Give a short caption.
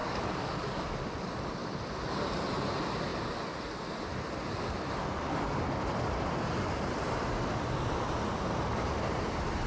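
Sea surf washing in on the shore, a steady rushing with slow swells, with wind buffeting the microphone.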